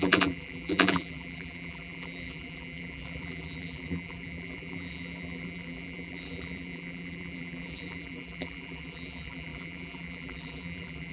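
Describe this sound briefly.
Night insect chorus.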